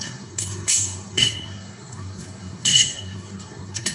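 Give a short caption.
Two metal forks clinking and scraping against a plate while twirling noodles: irregular short, sharp clinks with a brief ring. A low steady hum runs underneath.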